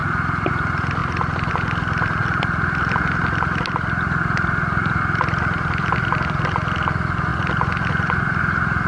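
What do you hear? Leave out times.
Steady drone of a motor.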